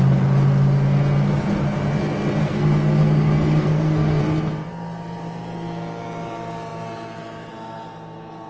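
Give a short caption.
Modified 9.8 hp outboard motor running steadily at high revs, driving a small aluminium boat on the plane, with water spray and wind rushing past.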